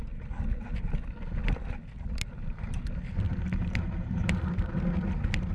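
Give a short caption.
Mountain bike rolling fast down a snowy, rutted trail: a continuous low rumble of the knobby tyre and wind on the microphone, with frequent sharp clicks and rattles as the bike goes over bumps.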